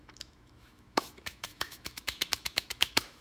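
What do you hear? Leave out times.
Crinkling and crackling of a plastic bag or wrapper being handled.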